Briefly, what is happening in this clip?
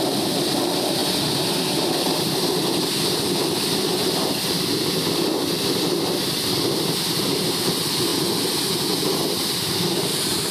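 Water and compressed air blasting out of a water well's discharge pipe in a loud, steady rushing jet, the well being air-lifted clean by a compressor.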